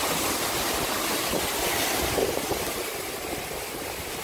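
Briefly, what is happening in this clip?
Sea surf washing and breaking against rocks, a steady rushing noise, with gusts of wind noise on the microphone.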